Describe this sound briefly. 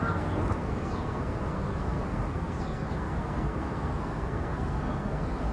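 Wild birds calling.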